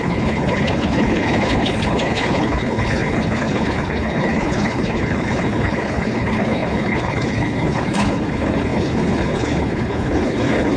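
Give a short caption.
Volvo EC55D mini excavator's diesel engine running steadily while its hydraulics move the arm and swing the upper structure.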